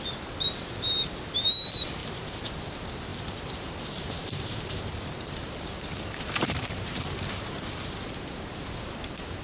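Rustling and light clicks of animals moving through forest undergrowth, with one sharp snap about two-thirds through. A few short, high, rising chirps come near the start and once more near the end.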